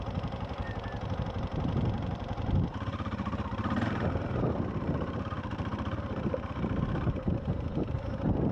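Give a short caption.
KTM single-cylinder four-stroke dirt bike engine running under load on a rough trail, the revs rising and falling with the throttle several times. Irregular knocks and rattles come from the bike over rocks.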